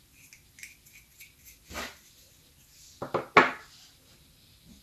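A few brief knocks and rubbing sounds: one about two seconds in and a quick cluster of three about three seconds in, the last the loudest, with faint small clicks between.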